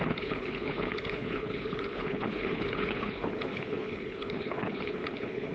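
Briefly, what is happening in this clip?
Bicycle riding along a surfaced path: a steady rolling noise from the tyres and bike, mixed with wind on the microphone, with occasional short clicks and rattles.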